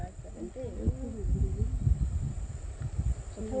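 Steady, high-pitched chirring of insects over a low rumble, with faint voices in the first half and a person starting to speak near the end.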